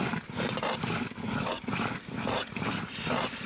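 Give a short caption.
Flat wooden stick stirring thick maize-flour porridge (dhido) in a blackened pot over a wood fire.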